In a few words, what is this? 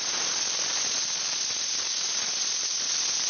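rooster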